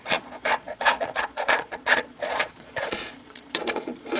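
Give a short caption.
Small plastic Bakugan toys being handled close to the microphone.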